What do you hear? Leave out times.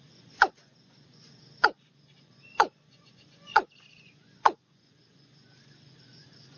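Watercock calling: a long series of short, sharp notes, each dropping slightly in pitch.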